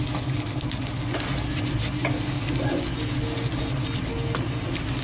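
Microfiber cloth wiping and rubbing the dimpled plastic back cover of a Samsung Galaxy S5, with scattered small clicks of the phone being handled, over a steady low hum.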